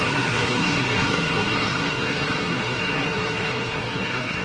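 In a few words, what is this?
freight train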